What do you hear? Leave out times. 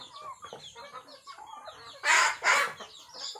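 Flock of chickens clucking continually while feeding, with a few much louder calls standing out.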